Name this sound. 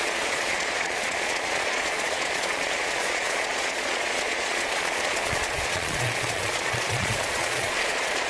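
crowd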